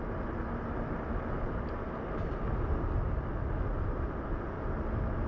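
Steady rushing wind on the microphone and tyre noise on pavement from a Lyric Graffiti e-bike riding along at speed, mostly a low rumble with no distinct motor whine.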